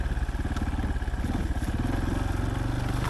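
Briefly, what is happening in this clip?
Yamaha Serow 250's air-cooled single-cylinder engine running steadily while riding a rough dirt track.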